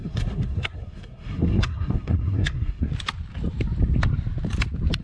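Tip of a Cold Steel SR1 tanto-point folding knife repeatedly stabbing into the end grain of a wood round: a run of sharp, irregular knocks about three a second, over a low rumble.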